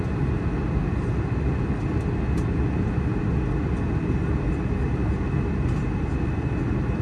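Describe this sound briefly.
Airbus A320 cabin noise: a steady, loud low rumble of the engines and airflow heard from inside the cabin.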